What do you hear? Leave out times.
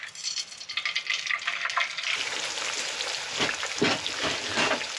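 Eggs sizzling in a hot skillet.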